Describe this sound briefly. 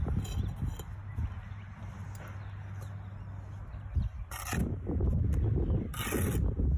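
Small trowel scraping and tapping on bricks and mortar as bricks are laid one after another.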